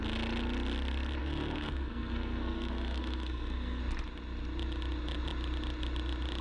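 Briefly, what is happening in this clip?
BMW F850GS parallel-twin engine under way, its revs rising and falling as the bike is ridden through a run of bends, over steady wind and road noise.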